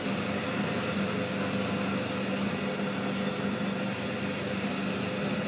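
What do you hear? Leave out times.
Electric motor of a ceiling-fan coil winding machine running with a steady hum.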